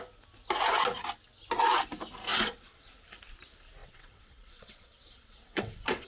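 A metal ladle scraping and scooping macaroni against the inside of a large metal cooking pot, four short rasping strokes in quick succession, then quiet, then three sharp knocks near the end.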